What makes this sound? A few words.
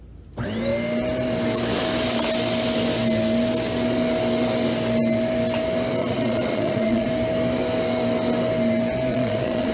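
vacuum cleaner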